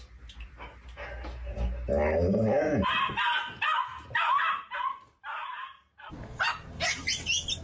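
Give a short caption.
A dog barking and yelping in short bursts.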